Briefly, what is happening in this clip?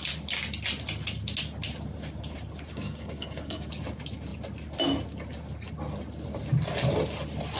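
Eating golgappa (pani puri): scattered small cracks and crunches of the crisp puri shells, with spoons and fingers clinking against glass bowls of pani and chutney.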